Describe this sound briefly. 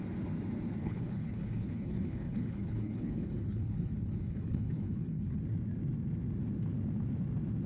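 Boeing 737-800's CFM56-7B turbofan engines at takeoff thrust, heard from inside the cabin as a deep, dense rumble during the takeoff roll.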